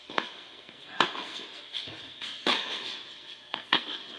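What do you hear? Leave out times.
Tennis rally.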